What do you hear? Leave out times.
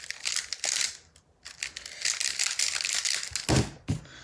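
Square-1 puzzle being turned fast by hand, its plastic layers clacking in bursts of rapid turns separated by short pauses.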